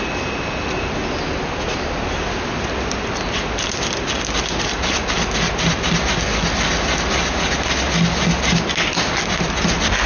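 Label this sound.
epoxy mixing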